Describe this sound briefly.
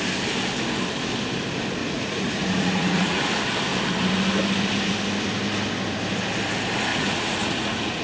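Road traffic on wet pavement: a steady hiss of tyres on the wet road with a faint engine hum, swelling a little as vehicles go by.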